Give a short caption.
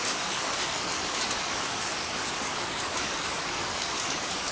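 Steady rain falling on forest foliage, an even hiss with scattered sharper drop ticks.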